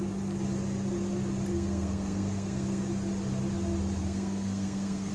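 Steady machine hum, a constant low drone with a slowly shifting rumble beneath it.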